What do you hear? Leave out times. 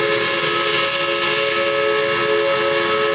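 Steam locomotive whistle blowing a long, loud multi-note chord.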